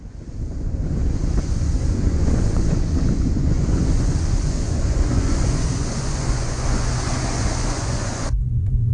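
Wind buffeting the microphone and water rushing against the hull of a Phoenix bass boat out on open water, a loud steady rush that cuts off suddenly near the end.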